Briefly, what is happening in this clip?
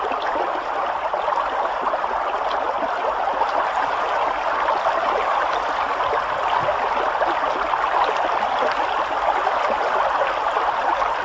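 Shallow stream flowing steadily along a stone-lined channel through reeds, an even, unbroken rush of water.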